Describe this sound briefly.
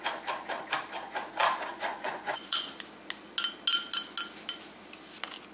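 Kitchen knife chopping onion on a wooden cutting board.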